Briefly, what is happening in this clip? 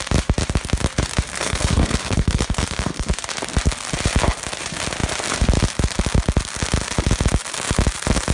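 Firecrackers and ground fireworks going off nonstop in dense, rapid crackling.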